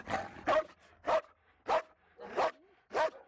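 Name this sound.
dog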